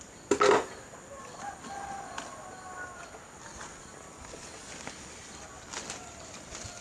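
A single sharp snap about half a second in, loud and brief. Then faint, drawn-out pitched animal calls in the background, twice.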